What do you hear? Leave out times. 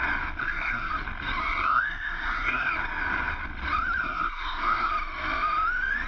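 An RC buggy's electric motor and drivetrain whine, heard from on board.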